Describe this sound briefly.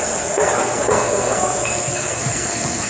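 Insects trilling steadily in a single high-pitched band.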